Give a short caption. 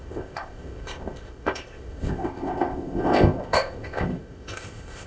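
Jars and packets being taken off the shelves of a kitchen pantry cupboard.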